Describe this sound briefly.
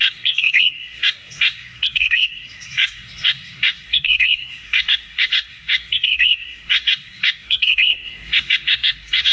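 Sooty-headed bulbul (kutilang) singing continuously: a dense run of quick chirps and short whistled phrases with hardly a pause.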